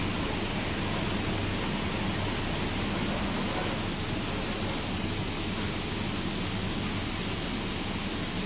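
Steady rushing noise of a robotic paint spray booth at work, with a low machine hum beneath; the hiss grows brighter about three seconds in.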